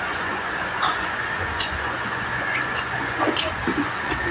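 Eating by hand: scattered small wet clicks and smacks of chewing and lips, with light sounds of fingers picking at fried dried fish and rice, over a faint steady background hiss.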